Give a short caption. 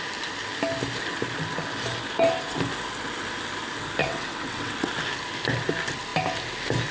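Wooden spatula stirring mushrooms into masala in a stainless steel pressure cooker, with irregular scrapes and knocks against the pot over a faint steady frying sizzle.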